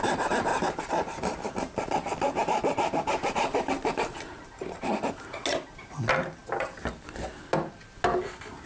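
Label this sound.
file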